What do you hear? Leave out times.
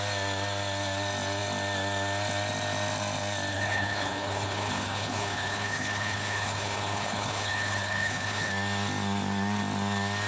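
Small 78.5 cc (3.5 hp) petrol engine of a mini foldable garden tiller running at high speed as its rotary tines cut through weedy soil.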